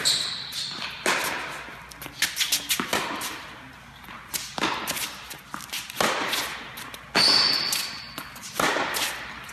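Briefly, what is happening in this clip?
Tennis balls being struck by rackets and bouncing on an indoor hard court during a rally.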